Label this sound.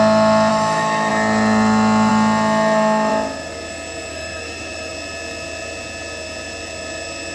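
milling machine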